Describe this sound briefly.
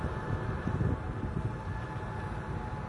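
EP20 electric locomotive and its double-deck passenger coaches rolling past with a steady low rumble.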